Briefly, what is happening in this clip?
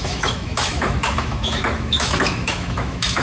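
Table tennis rally.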